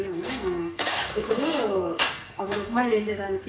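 Steel spoon clinking and scraping against a steel pan as grains are stirred on the stove, with a few sharp metal clinks, while a voice talks over it.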